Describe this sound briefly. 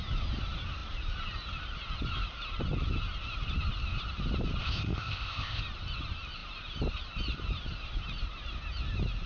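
A gull colony calling continuously, many overlapping cries at once, over a low rumble that swells in gusts.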